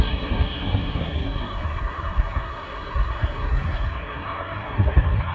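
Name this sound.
freight train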